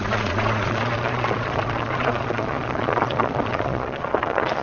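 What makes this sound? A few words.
backhoe loader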